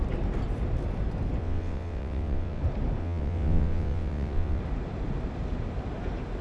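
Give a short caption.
Low, uneven rumble of the Great Lakes freighter Arthur M. Anderson passing close by, slowly fading, mixed with wind buffeting the microphone.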